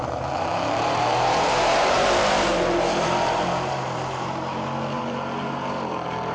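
Two drag-racing cars, one a vintage pickup, launching off the start line at full throttle. The engine noise swells to its loudest one and a half to two and a half seconds in and then fades as they run away down the strip, over a steady engine hum.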